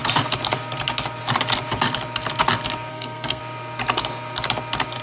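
Typing on a computer keyboard: irregular runs of key clicks, with a pause of about a second just after the middle.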